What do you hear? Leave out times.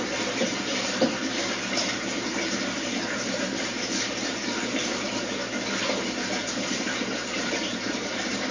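Water running in a steady rush, from an aquarium water change.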